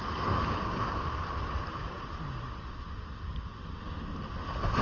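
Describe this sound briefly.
Surf breaking against a rock jetty.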